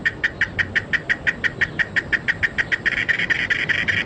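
Cicada singing: a fast train of sharp pulses, about six a second, that about three seconds in runs together into a continuous buzz.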